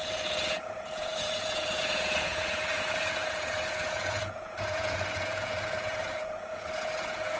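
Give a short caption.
Wood lathe running with a steady whine while a hand-held gouge cuts the spinning wooden vase blank. The hiss of the cut breaks off briefly again and again as the tool lifts off the wood.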